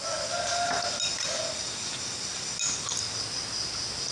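Metal spoon clinking and scraping against a glass soup bowl as food is scooped up: a few sharp clinks, the loudest near three seconds in. A brief faint hum sounds in the first second and a half.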